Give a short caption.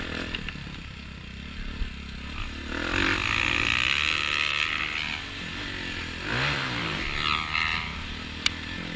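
Motocross bike engine revving hard and easing off again and again as the rider races around the track, heard from a helmet camera with wind rush and the odd sharp knock.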